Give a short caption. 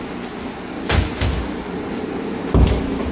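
Slow footsteps on a hard floor.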